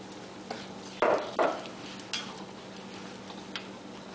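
A few sharp knocks and taps against a saucepan as chickpeas are tipped in from a bowl and stirred into the curry sauce, the two loudest close together about a second in.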